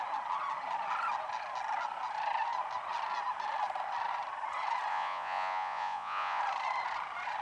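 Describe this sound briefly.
A large flock of sandhill cranes calling all at once: a continuous, dense chorus of many overlapping calls.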